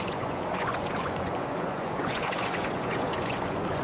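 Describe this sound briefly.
Water sloshing and splashing against the side of a small boat, over a steady rushing noise. Several sharper splashes stand out.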